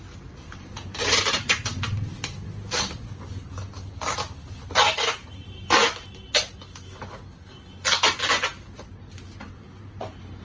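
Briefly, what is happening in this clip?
Clear packing tape pulled off its roll in a series of short rips, with a black plastic bag crinkling as a parcel is wrapped and sealed.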